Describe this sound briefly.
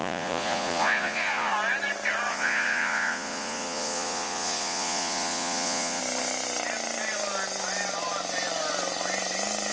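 Diesel pickup engines pulling a sled under full load.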